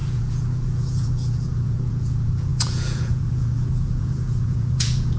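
Steady low hum, with two faint light clicks about three seconds in and again near the end.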